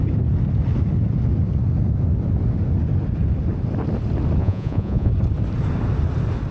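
Wind buffeting the microphone over waves breaking and washing on a shingle beach, a steady, loud, low rumble.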